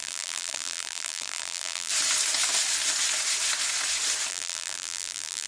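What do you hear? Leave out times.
Eggs frying in oil in a Tefal Unlimited non-stick pan.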